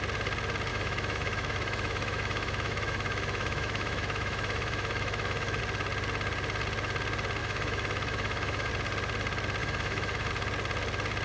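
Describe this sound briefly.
A steady hum made of several unchanging tones over a faint hiss, holding one level throughout.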